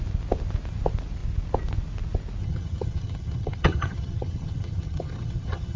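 Low steady hum with scattered faint clicks. About three and a half seconds in comes a brief, brighter clink, a glass being set down on the bar counter beside the bottle.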